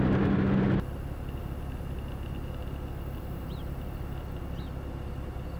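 Road and engine noise inside a moving car, cutting off abruptly about half a second in. A quieter steady low rumble follows, with a faint high tone and two short high chirps.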